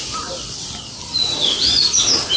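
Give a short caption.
Birds chirping.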